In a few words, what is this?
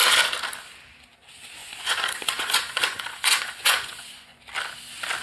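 paper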